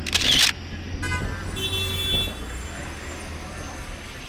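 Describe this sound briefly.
Street traffic with a steady low rumble.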